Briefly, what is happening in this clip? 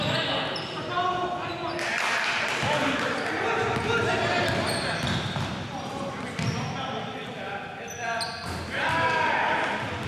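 Live sound of an indoor basketball game: a ball bouncing on the hardwood court and sneakers squeaking, with players' indistinct voices ringing in the large gym hall.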